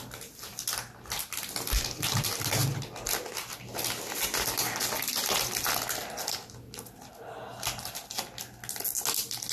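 Foil booster-pack wrapper crinkling irregularly as it is handled and opened.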